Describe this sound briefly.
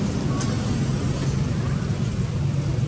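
Steady low rumble of outdoor background noise, with a few faint clicks.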